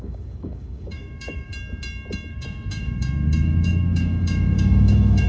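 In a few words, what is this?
crossing bell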